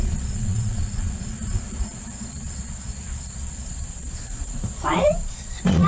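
A steady, high-pitched chorus of insects trilling in the trees, with a low rumble underneath. Two short, louder sounds break in near the end, the second the loudest.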